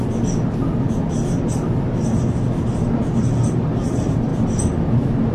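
Marker tip squeaking on a whiteboard in quick short strokes as letters are written, over a low steady hum.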